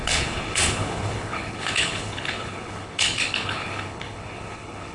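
Crackling and clicking of the plastic-foil wrappers on Kinder Joy egg packs as they are picked up and handled: a few sharp crinkles in the first second or so, then a quick cluster about three seconds in.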